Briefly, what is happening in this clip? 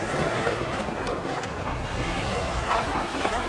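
Seawater rushing and splashing along the hull of a sailboat under way in open ocean, with wind buffeting the microphone.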